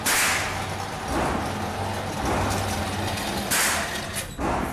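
Handgun shots from neighbouring lanes, each echoing off the concrete of an indoor range: two loud cracks, about a third of a second in and near the end, with several softer ones between. Under them runs a steady low hum from the motorised target carrier bringing the paper target back, which stops a little past halfway.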